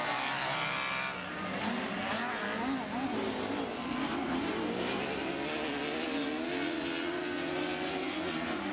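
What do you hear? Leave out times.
Engines of several single-seater autocross buggies revving up and easing off as they race round a dirt track. Their pitch keeps rising and falling, with more than one engine heard at once.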